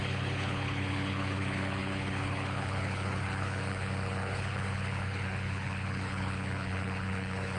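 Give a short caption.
Paramotor engine and propeller running steadily in flight.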